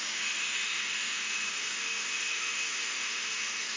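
Electric countertop blender running steadily, its jar full of watermelon being blended into juice, with a steady high motor whine.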